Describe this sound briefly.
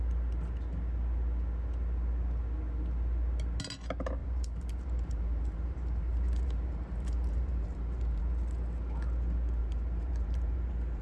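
Small freshwater crab shells being cracked and pulled apart by hand, with a utensil clicking and scraping on a ceramic plate: scattered light clicks and clinks.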